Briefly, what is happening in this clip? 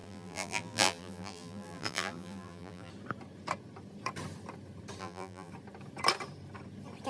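Scattered metallic clicks, clinks and knocks as a car differential is taken apart: a hand tool on the housing bolts and the aluminium housing and parts knocking against each other and the metal drain pan.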